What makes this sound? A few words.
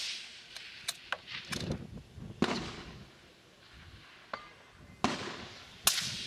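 rifle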